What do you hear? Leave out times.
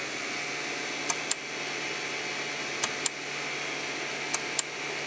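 A click as the CNC control box is powered on.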